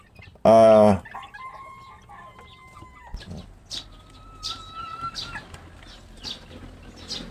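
Chickens calling: about half a second in there is a short loud call, then roosters crow twice in the background, long drawn-out crows, the first dropping in pitch at its end. Short high peeps from the chicks recur throughout.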